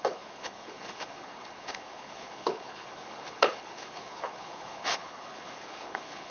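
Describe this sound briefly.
A series of sharp, short clicks at uneven intervals.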